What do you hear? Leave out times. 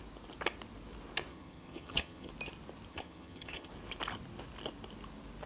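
A person chewing food close to the microphone.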